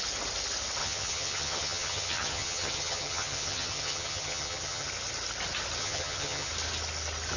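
Pork curry simmering in an iron wok over an open wood fire: a steady bubbling hiss, broken by a few sharp crackles.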